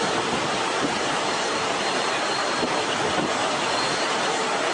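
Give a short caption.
Engines of two farm tractors running steadily under load as they push a heap of sand uphill with front blades.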